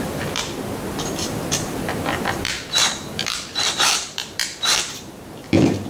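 Cordless drill-driver running in short bursts with rapid clicking as it drives down the screw terminals on a duplex receptacle, after a few light handling clicks. A heavier thump comes near the end.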